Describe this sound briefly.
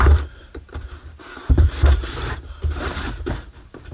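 Cardboard box being handled and turned over on a workbench: irregular rubbing and scraping of cardboard.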